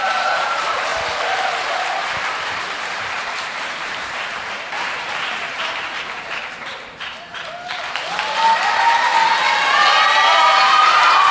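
Audience applauding in a large hall. The clapping thins out around the middle and then swells again, louder, in the last few seconds.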